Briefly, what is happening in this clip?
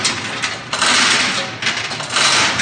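Manual chain hoist worked by hand: its chain rattles and clinks in a series of bursts, one with each pull on the hand chain, while the hoist carries the weight of a 1000 lb jointer.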